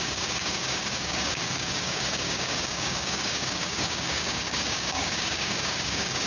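Lsan l'asfour pastries deep-frying in hot oil: a steady sizzle with a few sharp pops scattered through it.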